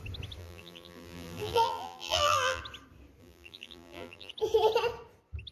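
Caged European goldfinch singing: a run of short high chirps, broken by two louder bursts of twittering about two seconds and four and a half seconds in.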